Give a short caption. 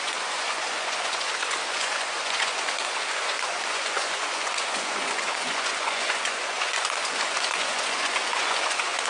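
Light rain falling on a pond and the plants around it: a steady hiss with many single drops ticking sharply here and there.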